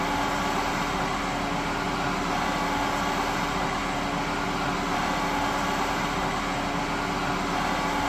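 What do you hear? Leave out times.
Steady mechanical drone, like a running engine or fan: an even rushing noise with a constant hum of several fixed tones that does not change.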